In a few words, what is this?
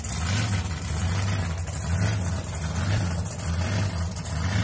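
car engine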